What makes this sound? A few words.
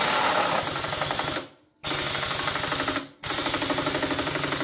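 impact wrench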